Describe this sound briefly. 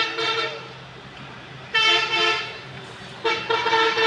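Vehicle horns honking in repeated short blasts of a steady two-tone note.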